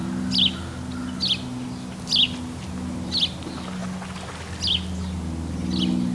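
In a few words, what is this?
bird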